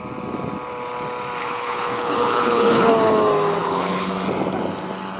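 Radio-controlled scale warbird model's engine running hard in a flyby. It grows louder to a peak about two and a half seconds in, then drops in pitch as the plane passes and pulls away.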